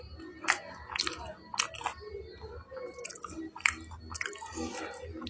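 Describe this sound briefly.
A man chewing fried pakoras, with irregular crisp crunches, a few of them louder than the rest.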